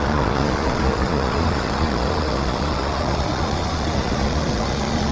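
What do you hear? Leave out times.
Steady street traffic noise, a continuous rumble and hiss of passing vehicles.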